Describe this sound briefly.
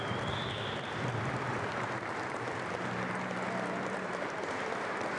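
Large crowd clapping hands steadily, with faint voices underneath.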